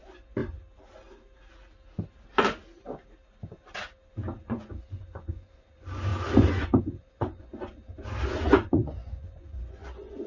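Hand-trimming the iron-on veneer edge tape along a wooden cabinet panel: scattered light taps and knocks, with two longer scraping strokes in the second half.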